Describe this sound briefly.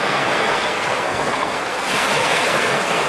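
Ocean surf breaking on a rocky shore.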